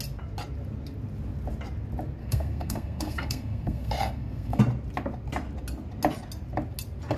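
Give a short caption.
Kitchen knife chopping tomatoes on a cutting board.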